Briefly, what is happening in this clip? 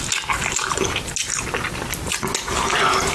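Close-up chewing of a burrito with many irregular wet clicks and lip smacks.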